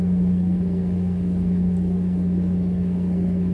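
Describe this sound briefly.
A fishing boat's engine running steadily: a loud, even, low hum that neither rises nor falls, with a few faint ticks on top.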